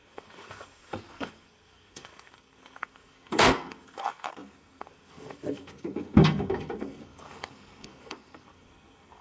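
Steel cab door of a 1972 GMC Sierra Grande 2500 pickup being worked as someone gets out: two loud, heavy thunks about three seconds apart, with lighter latch clicks and handling knocks around them.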